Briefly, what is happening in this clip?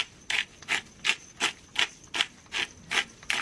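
A hand-twisted salt or pepper grinder being turned over a bowl.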